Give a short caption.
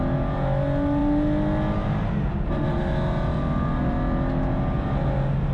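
Porsche 993 Cup's air-cooled flat-six engine heard from inside the cockpit.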